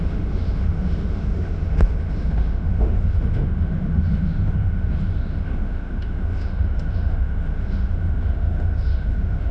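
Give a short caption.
Steady low background rumble with a faint steady whine, and small birds chirping faintly throughout.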